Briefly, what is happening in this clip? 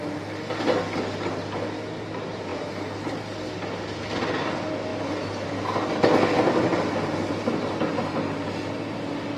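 Track excavators at demolition work: a steady diesel engine hum with irregular metallic clanks and knocks of steel on concrete.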